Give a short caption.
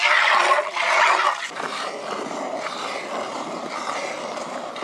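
Water buffalo being milked by hand into a steel pot.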